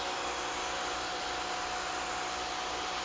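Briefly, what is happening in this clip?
Electric pressure washer (Rock & Rocker, 3000 PSI) running with the trigger held: the 40-degree tip's spray hisses steadily against a garage door panel, with a steady whine in it.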